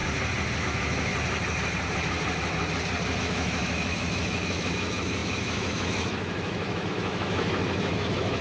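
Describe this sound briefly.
Electric-motor, belt-driven chaff cutter running steadily under load, its blades chopping green fodder as it is fed in and its blower throwing the cut pieces out.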